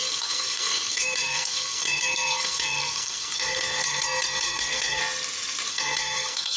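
Metal spoon tapping and scraping butter off a stainless steel bowl, many quick clinks that ring with metallic tones, over a steady sizzle of butter melting into hot oil in a stainless steel pot.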